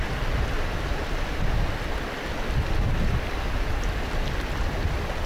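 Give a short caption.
Cold mountain wind buffeting the microphone in uneven gusts, over a steady rushing hiss of moving water.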